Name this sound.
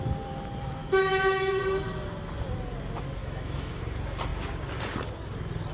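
vehicle horn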